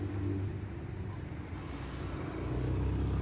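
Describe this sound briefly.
Motor vehicles passing on a city street, their engines rising and falling.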